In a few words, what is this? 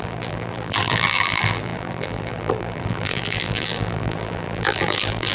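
canning jar lids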